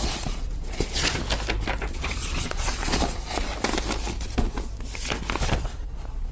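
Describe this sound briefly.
Paper textbook pages rustling as they are leafed through and turned by hand: a string of irregular soft papery scrapes and flicks.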